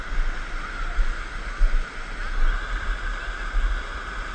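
Whitewater rapids rushing over rock ledges: a steady hiss of churning water, with an uneven low rumble underneath.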